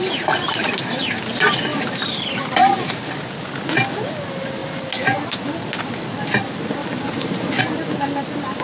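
Wood fire crackling under a cooking pot, with sharp snaps and pops at irregular intervals, roughly one a second. Faint bird chirps sound in the background.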